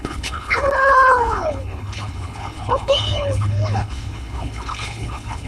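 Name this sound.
voice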